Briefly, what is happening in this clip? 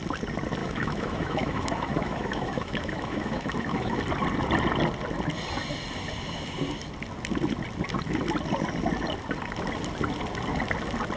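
Scuba diver breathing slowly through a regulator underwater.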